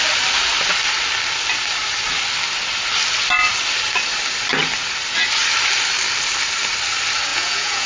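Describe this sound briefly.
Minced meat sizzling in hot oil with browned onions in a steel pot.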